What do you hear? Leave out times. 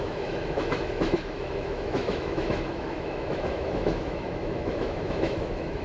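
Wheels of a passenger railway carriage clattering over the rail joints at running speed, heard from inside a platzkart sleeping car. It is a steady rumble with frequent sharp clicks.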